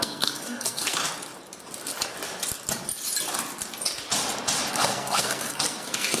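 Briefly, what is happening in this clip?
Footsteps of airsoft players on a hard floor, with scattered irregular knocks and clicks.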